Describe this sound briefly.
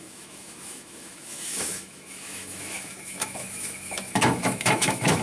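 Clicks and knocks of hands working at an open refrigerator's freezer compartment.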